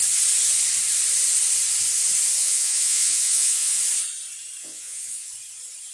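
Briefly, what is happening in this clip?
Chopped tomato sizzling in hot oil with green peppers and onion in a frying pan, stirred with a wooden spoon.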